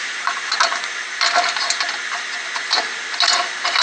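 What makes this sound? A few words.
lug nut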